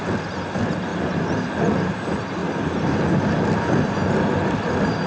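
Car driving along a road, heard from inside the cabin: a steady mix of engine and tyre noise that swells and eases slightly.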